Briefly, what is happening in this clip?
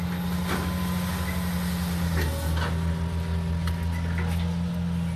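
An engine running steadily with a low, even hum.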